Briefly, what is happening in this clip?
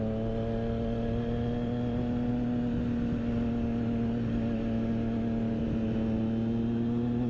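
Motorcycle engine heard from the rider's seat while riding a winding road.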